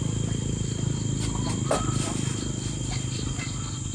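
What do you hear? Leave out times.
Night insects trilling steadily at a low level, a high continuous chirring.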